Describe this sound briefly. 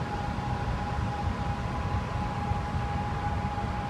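Steady machine-room noise of HVAC fans running on variable frequency drives, with a whine held on one pitch throughout.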